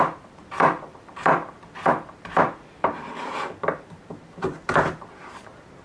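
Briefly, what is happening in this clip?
Kitchen knife chopping a carrot on a plastic cutting board.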